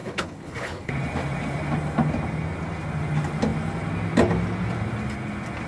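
A steady low mechanical hum, starting abruptly about half a second in and cutting off at the end, with a few light clicks and knocks over it.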